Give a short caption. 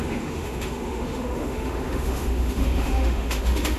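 Cabin noise inside a SOR NS 12 electric city bus under way: a low road rumble with a steady hum and occasional knocks and rattles.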